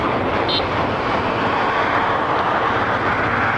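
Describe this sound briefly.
Motorcycle engine running steadily while being ridden, under a constant rush of wind and road noise.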